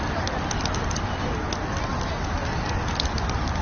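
Light rain outdoors: scattered faint high ticks of raindrops over a low steady rumble.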